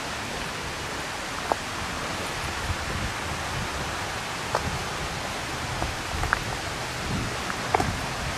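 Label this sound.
waterfall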